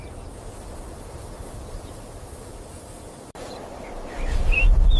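Open-air savanna ambience: a faint steady hiss, then, after a cut about three and a half seconds in, a louder low rumble with a few short, high bird-like chirps.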